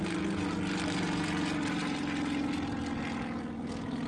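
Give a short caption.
Yak-52's nine-cylinder M-14P radial engine and propeller running in a low aerobatic pass, a loud steady drone whose pitch sinks slightly as the plane goes by.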